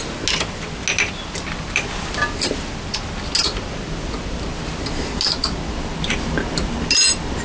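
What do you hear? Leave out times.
Scattered light metallic clicks and taps of an Allen key and steel clamp blocks being handled on a milling machine table.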